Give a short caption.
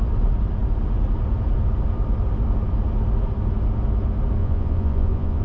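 Steady road noise inside a car cruising at highway speed: low tyre and engine rumble with a few faint steady tones over it, unchanging throughout.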